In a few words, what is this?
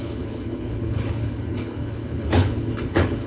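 room hum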